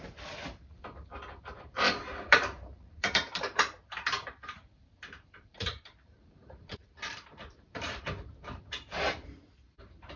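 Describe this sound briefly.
Socket ratchet clicking in irregular runs of short strokes as an acorn nut is tightened onto the rear rack's mounting bolt, with occasional metal knocks against the rack.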